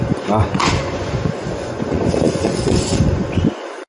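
Handling noise of a small plastic 12V clip-on fan being moved and set down, with a sharp click about a second in.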